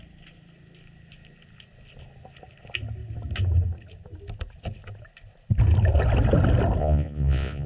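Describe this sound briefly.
A diver breathing underwater.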